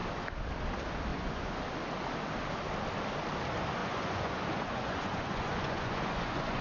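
Wind buffeting the microphone: a loud, steady rushing with rough, uneven low rumbling.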